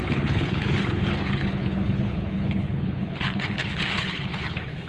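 Steady low hum of a running engine, with a few short crackles about three and a half seconds in.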